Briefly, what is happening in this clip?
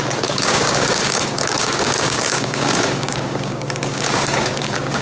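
Large plastic cereal bag being crinkled and handled.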